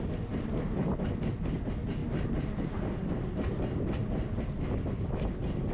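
Small fishing boat at sea: a steady low rumble with a running clatter of irregular knocks and clicks.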